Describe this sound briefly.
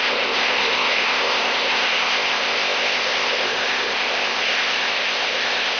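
Cordless reciprocating saw running steadily at full speed, its blade cutting through the sheet-steel wall of a 55-gallon black steel drum.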